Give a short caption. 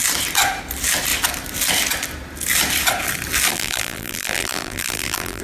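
Kitchen knife chopping spring onions into small pieces on a wooden cutting board.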